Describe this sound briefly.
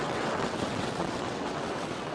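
Wind rushing over a helmet-camera microphone on a moving 1987 Suzuki GSX-R 750 motorcycle, with the bike's running and tyre noise beneath.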